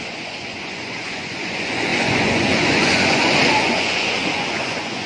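Sea surf washing up the shore: a wave rushes in about one and a half seconds in, is loudest around two and a half to three and a half seconds in, then fades as it draws back.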